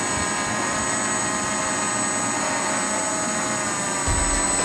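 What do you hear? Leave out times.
Small electric quadcopter in flight, its four motors and propellers making a steady multi-toned buzz whose pitch wavers a little as the throttle changes.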